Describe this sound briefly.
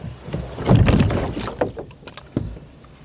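Plastic sit-on-top kayak being shoved across grass and into the water: a run of knocks, bumps and rattles from the hull and its strapped-on gear.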